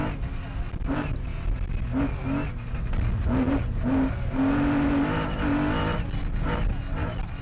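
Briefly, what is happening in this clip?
Lancia Stratos rally car's engine heard from inside the cabin, run hard on a stage, its pitch climbing and dropping again and again as the car accelerates and slows.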